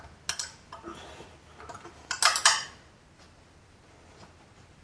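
A few light metallic clicks and clinks from tools or parts being handled, with a quick cluster of sharper clinks about two and a half seconds in; otherwise near silence.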